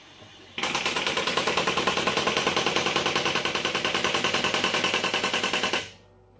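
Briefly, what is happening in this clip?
Impact wrench running a mower blade bolt down.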